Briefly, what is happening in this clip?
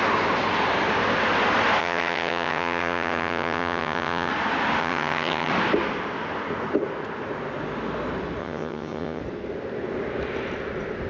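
Steady wind and road rush on a bicycle-mounted action camera's fur-covered microphone. Three passing cars each swell up and fade away.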